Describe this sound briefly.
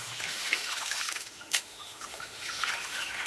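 Water splashing and trickling as raw chicken meat is washed by hand in a large aluminium pot of water and lifted out, dripping, into a plastic colander.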